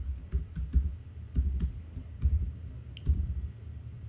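Typing on a computer keyboard: irregular keystrokes, a couple a second, each a sharp click with a dull thud beneath it.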